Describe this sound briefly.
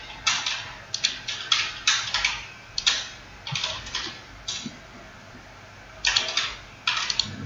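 Typing on a computer keyboard: irregular runs of quick keystroke clicks with short pauses between them.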